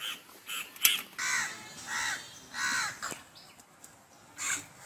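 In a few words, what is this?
crow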